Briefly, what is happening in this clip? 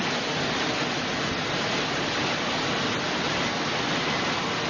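WashTec SoftCare² Pro FlexStream roof dryer blowing air over a wet car in a rollover car wash: a steady, loud rush of air from its blowers.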